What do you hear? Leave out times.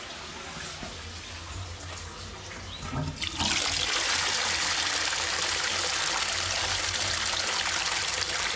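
Toilets being flushed: water rushing into the bowl and draining away.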